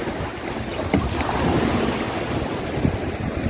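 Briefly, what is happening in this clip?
Wind buffeting the microphone over small waves washing in at the shoreline.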